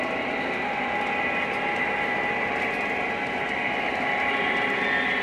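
Small camera drone's propellers whirring in steady flight, a layered whine of several pitches over a hiss, drifting slightly as the rotors adjust.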